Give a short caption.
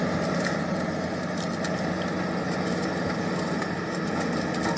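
Komatsu D65EX bulldozer's diesel engine running steadily as its tracks roll over and crush packed boxes of red caviar, with scattered sharp cracks of packaging breaking.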